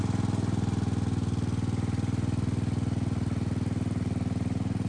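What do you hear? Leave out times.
Vintage Sears garden tractor's engine running steadily while it tows a trailer loaded with firewood.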